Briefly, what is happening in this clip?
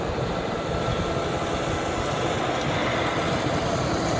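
Large diesel farm machinery running steadily: a New Holland CR8.90 combine and a John Deere 9470R four-wheel-drive tractor pulling a grain cart.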